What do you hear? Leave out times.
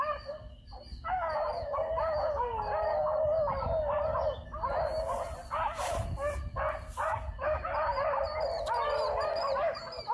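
A pack of beagles baying together while running a jumped rabbit, many voices overlapping.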